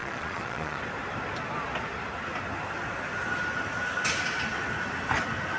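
Rubber-tyred Paris Métro line 6 train running across the Bir-Hakeim viaduct, over a steady wash of city noise. A faint high whine comes up from about three seconds in, with a few sharp clicks.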